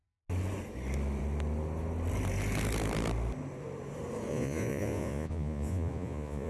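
Racing trucks' diesel engines running hard on the track, starting abruptly about half a second in, with a louder rush as a truck goes by around two and a half seconds in.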